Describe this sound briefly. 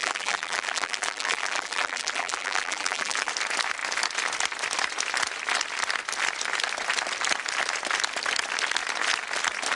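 Audience applauding steadily.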